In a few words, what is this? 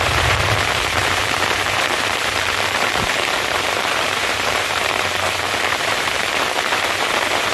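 rain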